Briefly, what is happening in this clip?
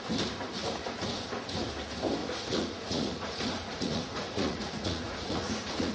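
Many people's footsteps on a wooden floor, an overlapping, irregular patter of shoe strikes as a group walks around the room.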